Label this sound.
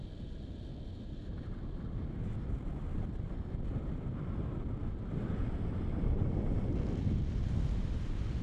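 wind noise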